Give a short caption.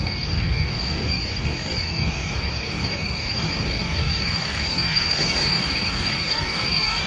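Freight train running through a railway station.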